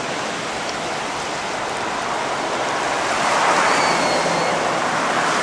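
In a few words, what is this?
ocean waves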